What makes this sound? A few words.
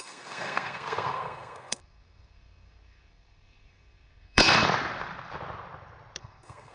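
gunshot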